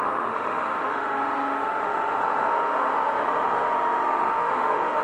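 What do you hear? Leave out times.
Trophy truck race engine pulling hard at high revs, a steady high engine note heard from inside the cab as the truck accelerates from about 75 to over 100 mph.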